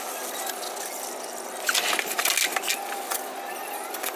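Used engine oil mixed with engine flush draining in a thin stream from the oil pan into a plastic drain pan. A cluster of clinks and knocks comes about two to three seconds in, the loudest a sharp knock about halfway.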